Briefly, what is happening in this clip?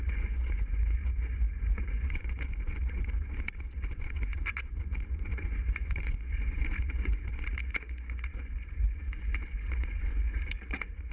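Mountain bike riding over a leaf-covered dirt trail: a steady low rumble from the tyres rolling, with frequent knocks and rattles as the bike jolts over bumps.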